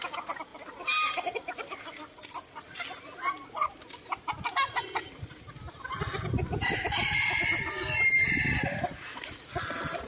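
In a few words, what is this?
chicken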